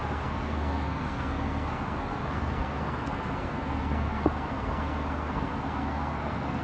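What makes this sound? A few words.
diesel train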